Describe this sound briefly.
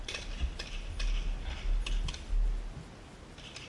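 Irregular sharp clicks and short rattling bursts of paintball markers firing across the field.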